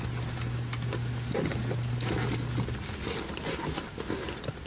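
Rustling and soft knocks of a storage bag and seatbelt webbing being handled, over a low steady hum that stops about three seconds in.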